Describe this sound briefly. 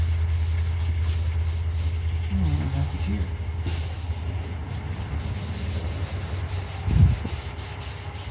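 Hand rubbing of a garden tractor's painted sheet-metal hood with a pad, a fast, steady scrubbing of short strokes.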